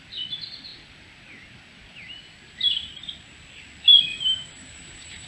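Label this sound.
bird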